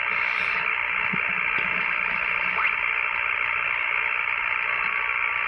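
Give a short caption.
Steady receiver hiss and static from a Yaesu FT-One HF transceiver's speaker as it is tuned across an almost empty 15-metre band, with the band in poor condition.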